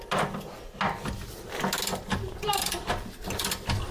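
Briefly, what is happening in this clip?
Ratchet wrench clicking in short quick runs as a front suspension nut on an MGB is tightened.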